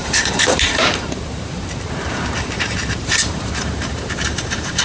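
Felt-tip marker drawing on a paper puppet, a faint scratching of the tip on paper. A few sharp clicks and taps from handling the pen and paper come in the first second or so, and another just past three seconds in.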